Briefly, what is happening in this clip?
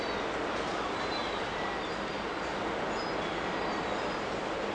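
Steady low drone of the container ship's and tug's engines, with short high bird chirps scattered over it.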